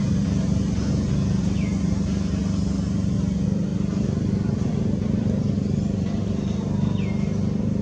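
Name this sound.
engine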